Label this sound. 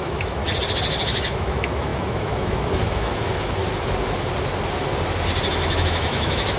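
songbird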